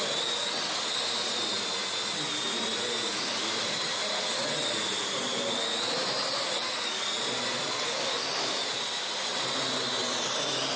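Parrot AR.Drone quadricopter's four electric motors and propellers whirring in a steady high whine as it hovers and steers. The pitch wavers up and down as the drone adjusts its motors.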